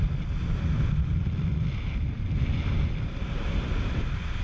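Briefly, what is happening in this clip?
Wind buffeting an action camera's microphone during a fast speedflying descent, a loud, steady rush heaviest in the bass.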